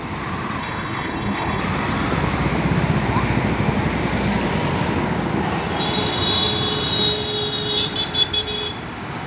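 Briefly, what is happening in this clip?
Traffic on a busy city road: engines and tyres of passing motorbikes, auto-rickshaws and trucks.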